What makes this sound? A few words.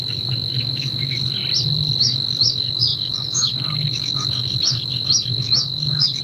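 bittern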